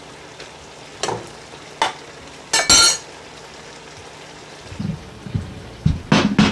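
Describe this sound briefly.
Chicken thighs sizzling in a frying pan as a splash of dark rum reduces, with a few sharp clanks and scrapes of a metal spoon against the pan.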